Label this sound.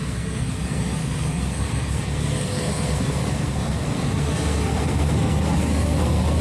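vehicle engine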